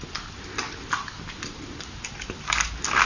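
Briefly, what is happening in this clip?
A small dog licking and chewing peanut butter and biscuit bits off a plastic bag: faint, irregular wet licks and smacks.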